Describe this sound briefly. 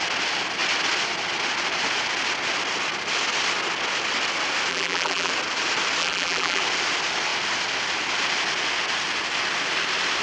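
A steady hiss.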